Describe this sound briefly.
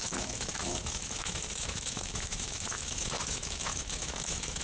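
Hooves of a flock of fat-tailed rams clicking and scuffing on a gravel lane as they walk, a dense patter of many small irregular ticks.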